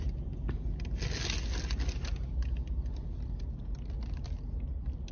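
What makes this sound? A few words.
food wrapper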